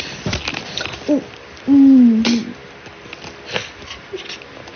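A child's voice making a short, low, wordless hoot-like "ooh" about one and a half seconds in, falling slightly in pitch, with a smaller vocal sound just before it. Light clicks and rustles of the phone being handled run around it.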